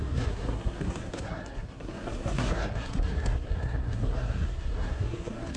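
Wind rumbling on the microphone of a handlebar camera on a mountain bike riding fast down a dirt singletrack, with the tyres crunching over dirt and loose stones and the bike rattling in quick, irregular clicks.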